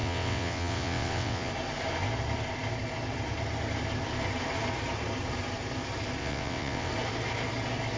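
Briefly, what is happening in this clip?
Vehicle-mounted winch reeling in its line under load, pulling a high-centred Toyota Land Cruiser 75 backwards out of a water-filled mud hole, over a steady engine idle.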